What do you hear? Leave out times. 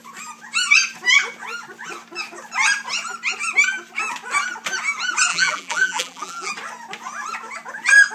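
A litter of three-week-old Labrador puppies whining, many short high cries overlapping almost without pause. A steady low hum runs underneath.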